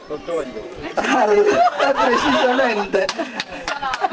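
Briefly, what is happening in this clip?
Several people talking over one another and laughing, the chatter of a group around a table.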